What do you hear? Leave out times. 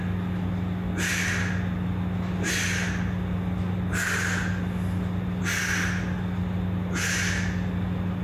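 A man breathing hard through a set of pull-ups.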